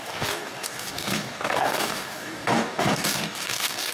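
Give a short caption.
Foil trading-card pack crinkling as it is handled and torn open, in repeated short bursts of crinkling and tearing.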